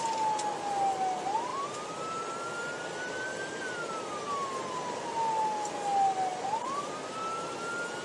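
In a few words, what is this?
police siren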